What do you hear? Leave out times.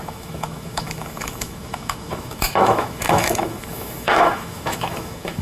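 Ethernet patch cables being handled and plugged in: light plastic clicks and rustling.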